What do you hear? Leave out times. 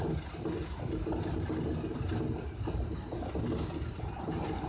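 Electric commuter train running along the track, heard from inside at the front: a steady rumble of wheels and running gear with a low hum.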